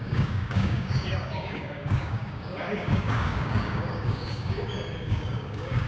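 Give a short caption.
Footsteps thudding and sports shoes squeaking on a wooden sports-hall floor, with indistinct voices, all echoing in the large hall.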